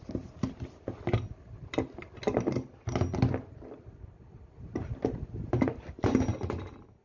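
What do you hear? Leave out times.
Cardboard box and tape packing being torn and handled as a shock absorber is unboxed.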